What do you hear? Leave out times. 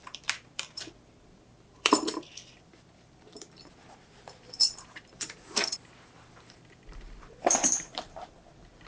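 Hand-stitching leather: irregular soft clicks and rustles of a needle and thread being drawn through pre-punched stitching holes as the leather is handled and flexed, with a few longer, louder scrapes of thread pulled tight.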